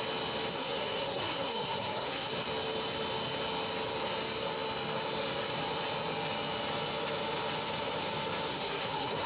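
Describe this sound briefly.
Three-screw five-layer cast stretch film production line running, a steady machine hum with several steady whining tones.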